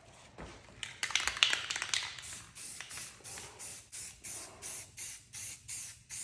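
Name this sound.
spray can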